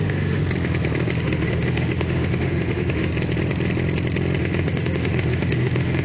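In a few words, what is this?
motorcycle engine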